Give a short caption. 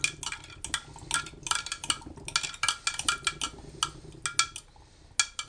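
A long utensil stirring liquid in a three-litre glass jar, clinking and knocking rapidly and unevenly against the glass.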